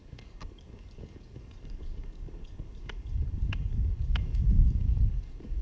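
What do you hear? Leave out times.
Miniature donkey trotting on sand: faint hoofbeats and scattered light clicks.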